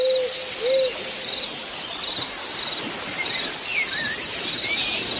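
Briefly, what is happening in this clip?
Birds calling.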